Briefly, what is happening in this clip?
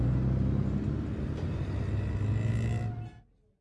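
Street traffic: motorbike and car engines running, with a steady low rumble and a few short high-pitched tones.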